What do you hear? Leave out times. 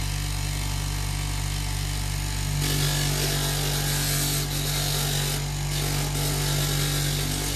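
Electric bench-grinder motor running steadily with an abrasive sanding pad on its disc, a hand-held stone pressed against the spinning pad in spells, each giving a gritty grinding hiss over the motor's hum.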